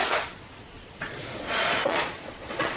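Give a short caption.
Thin plastic bag rustling in several short bursts as things are put into it.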